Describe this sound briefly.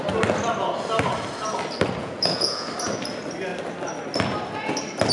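Sounds of a basketball game in a gym: a ball dribbling on the court with repeated short knocks, shoes squeaking, and players and onlookers calling out, all echoing in the hall.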